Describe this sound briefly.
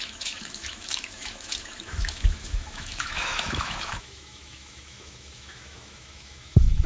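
Water running from a basin tap onto hands being washed, with splashing.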